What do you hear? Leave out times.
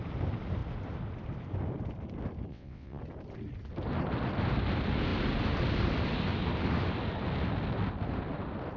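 Wind rushing over a helmet-mounted action camera's microphone as a mountain bike rides down a jump trail, with tyre noise on the dirt and frequent knocks and rattles from bumps and landings.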